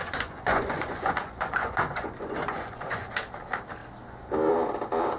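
Irregular clicks and knocks of a circuit board, wiring and plastic parts being handled and shifted inside an open CRT monitor chassis, the sharpest knocks about a half and one and a half seconds in.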